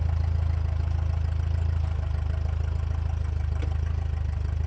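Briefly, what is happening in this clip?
Old Ford tractor's engine running steadily as it pulls a potato plow through the rows, a constant low drone.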